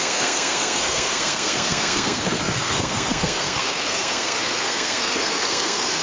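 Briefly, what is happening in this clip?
Waterfall cascading down a rock face, close by: a loud, steady rush of water.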